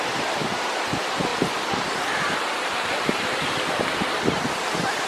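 Steady beach ambience: the wash of surf on the shore mixed with wind rushing over the microphone.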